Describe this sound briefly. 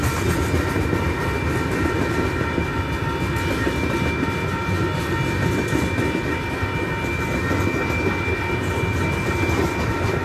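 Freight train of covered hopper cars rolling past close by: a steady rumble and clatter of steel wheels on rail, with a high ringing of several tones held throughout.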